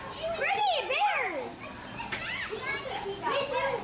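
Children's excited high-pitched squeals and laughter, a few rising-and-falling cries about half a second in, then more laughing voices near the end.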